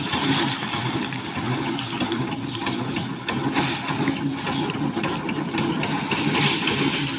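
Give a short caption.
Foot-pedal rice thresher's spinning drum whirring steadily, with dense crackling and rattling as bundles of rice stalks are held against it and the grain is stripped off.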